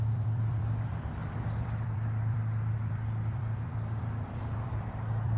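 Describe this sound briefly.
GE diesel locomotives of an approaching BNSF grain train: a steady low engine drone with a wash of rumbling noise.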